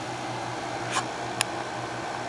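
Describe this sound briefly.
Room cooling equipment running, a window air conditioner with an electric desk fan: a steady low electric hum under an even rush of air.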